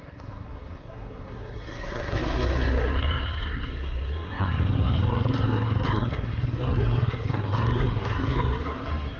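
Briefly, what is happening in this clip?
Single-cylinder motorcycle engine running under load on a rough off-road track, its revs rising and falling, with scattered knocks and rattles from the bike over the bumps.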